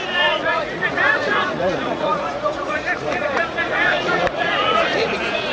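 Several voices shouting and calling over one another on a football pitch during a stoppage in play, the calls overlapping throughout.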